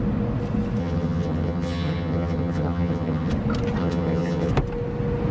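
Automatic car wash heard from inside the car cabin: a steady rumble and hum of the wash machinery, with water jets starting to spray the windshield near the end. There is a single click about four and a half seconds in.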